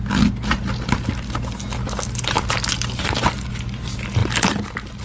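Plastic shrink wrap being torn and peeled off a Blu-ray case: irregular crinkling and crackling of the film, with a louder rip about three-quarters of the way through.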